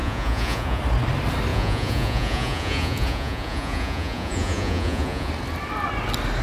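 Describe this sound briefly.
Outdoor ambience of a quiet residential street: a steady low rumble of wind on the phone's microphone.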